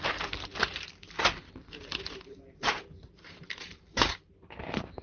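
Clear plastic button packets crinkling and rustling as they are handled and shuffled, in short irregular crackles, the loudest about four seconds in.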